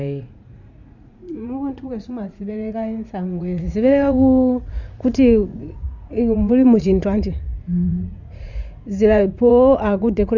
Binga Craft Centre, Binga, Zimbabwe - Barbara Mudimba - baskets for offerings, food and decor...
Traditionally, Barbara tells us, the baskets may be used for food and eating or, to give offerings to the ancestors; large, robust baskets are used for seeds in agricultural work. Today, basket weaving is appreciated as an art in its own right.
9 November 2012